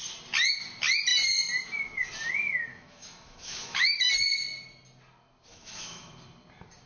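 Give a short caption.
Caged pet parrots whistling: a run of clear whistled notes, several opening with a quick upward swoop and some wavering, with harsher rasping calls between them.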